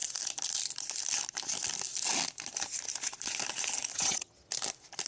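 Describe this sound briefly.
Trading-card pack wrapper from a 2008 Upper Deck Timeline box being torn open and crumpled.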